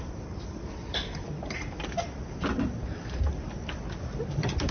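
Scattered light clicks and knocks of handling and movement, with the loudest cluster near the end.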